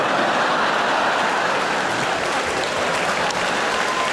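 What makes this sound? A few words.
audience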